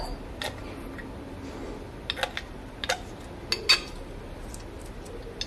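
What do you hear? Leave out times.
Small parts of an Edelbrock 1406 carburetor being handled during reassembly: scattered light metal clicks and taps.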